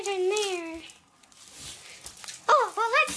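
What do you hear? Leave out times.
A child's voice making about four short wordless sounds that glide up and down in pitch, with quiet gaps between them.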